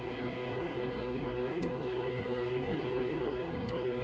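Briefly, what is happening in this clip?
Skid steer running its hydraulic power rake attachment, heard from inside the cab: a steady engine hum with a whine over it, sagging slightly in pitch now and then as the machine takes load.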